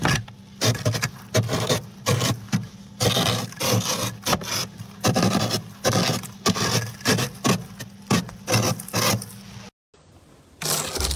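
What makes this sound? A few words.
frost scraping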